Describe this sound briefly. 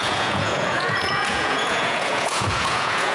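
Badminton play on a wooden sports-hall floor: sharp racket strikes on the shuttlecock and short shoe squeaks, over a steady murmur of voices from around the hall.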